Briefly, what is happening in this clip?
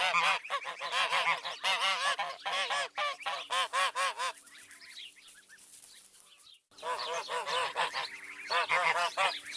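A flock of geese honking, many calls overlapping almost without a break.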